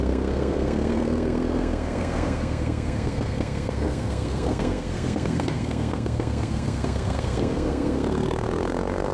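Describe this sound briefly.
Honda XR 250 Tornado's single-cylinder engine running through a Belparts Classic aftermarket exhaust while the bike is ridden, the revs climbing and dropping through the gears.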